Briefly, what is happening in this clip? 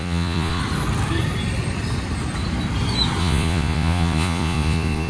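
Road traffic: cars and motorbikes passing on a busy street, a steady loud rumble.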